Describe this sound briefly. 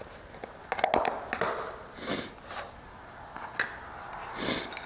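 Snap-on plastic lid of a tub of carpenter's wood filler being pried off.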